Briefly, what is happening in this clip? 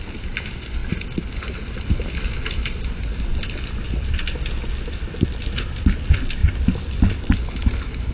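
Underwater ambience over a rocky reef: a steady crackle of many scattered clicks and pops over a low rumble of water.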